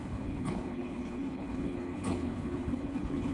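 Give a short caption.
JR West 117 series electric train pulling away and picking up speed.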